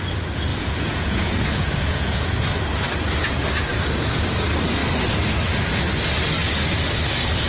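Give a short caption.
Freight cars rolling past.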